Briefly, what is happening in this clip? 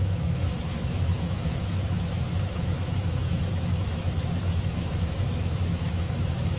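Marinated beef slices sizzling in butter in a nonstick frying pan, a steady hiss with a steady low hum underneath.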